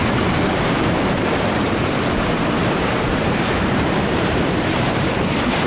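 Sea surf washing in steadily, with a rush of wind, swelling a little near the end.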